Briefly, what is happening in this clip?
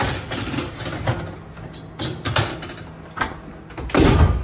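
Wall oven door opened and a metal baking sheet slid onto the oven rack with scraping and clinks.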